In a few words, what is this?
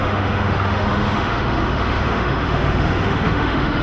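car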